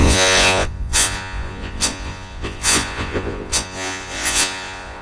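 A loud rushing swell that dies away within the first second, then a run of sharp, single clicks at uneven spacing, about one every half second to a second.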